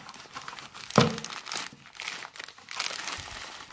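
Crinkling, rustling handling noise of the monopod and its packaging being handled, with one sharp knock about a second in.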